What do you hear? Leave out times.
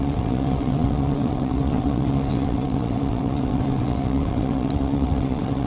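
A steady machine hum with an even background noise that does not change, with a few faint ticks over it.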